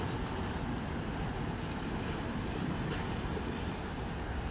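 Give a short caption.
Tatra T3 tram rolling slowly around a curve.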